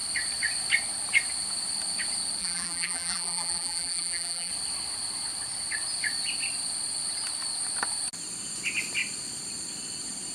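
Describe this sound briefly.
Steady high-pitched drone of insects, two even tones.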